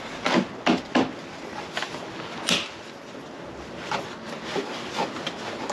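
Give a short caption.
Hands working in a motorcycle's airbox.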